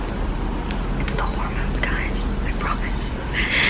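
A woman's quiet breathing and small mouth clicks during a pause in her talk, with a louder breath near the end, over faint steady room hum.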